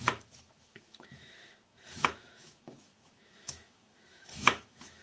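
A knife slicing a raw peeled potato into slabs on a plastic cutting board: three cuts about two seconds apart, each building to a sharp knock as the blade meets the board, with a few faint clicks between.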